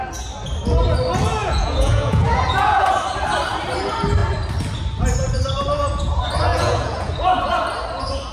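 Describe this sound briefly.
Indoor volleyball rally: the ball being struck and hitting the hardwood floor, with players and spectators shouting throughout, echoing in a large gym.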